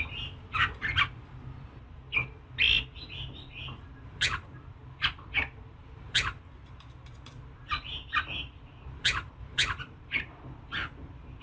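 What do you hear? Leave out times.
Red-whiskered bulbul (chào mào) calling.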